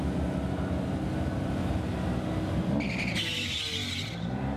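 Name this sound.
car engine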